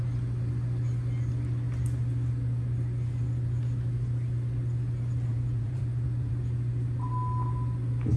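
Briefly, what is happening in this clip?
Steady low hum.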